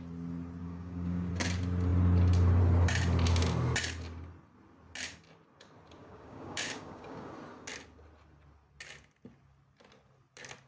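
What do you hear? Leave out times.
Small plastic charms being picked up and dropped into clear plastic storage drawers.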